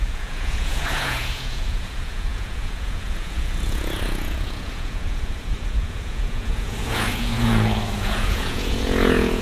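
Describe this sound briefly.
Car driving on a wet road, heard from inside the cabin as a steady low rumble of road and engine noise.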